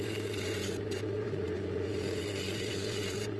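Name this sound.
wood lathe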